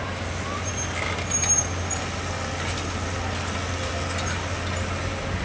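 Diesel engine of a hydraulic excavator running steadily while it digs, a constant low hum, with a brief high squeak about one and a half seconds in.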